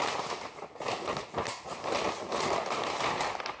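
Large paper shopping bag rustling and crackling loudly as two plush cushions are tugged out of it with effort.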